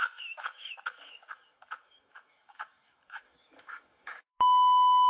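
Very high-pitched laughter in short, rapid pulses, then a loud, steady beep tone lasting under a second near the end.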